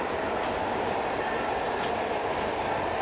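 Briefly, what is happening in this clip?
ER2K direct-current electric multiple unit running along the track as it approaches, a steady train noise throughout.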